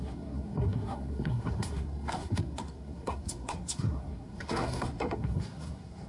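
Irregular light clicks and taps from a painter moving about and handling her brush and painting gear, over a faint low steady hum.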